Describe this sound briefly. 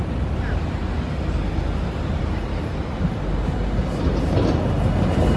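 City street traffic: vehicle engines running and passing.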